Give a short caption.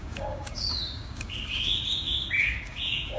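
Oriental magpie-robin singing: a string of short, clear whistled notes, many sliding sharply down in pitch, repeated over and over with short gaps, over a low steady background rumble.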